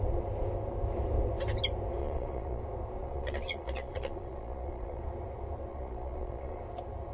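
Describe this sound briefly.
Peregrine falcon calling in flight.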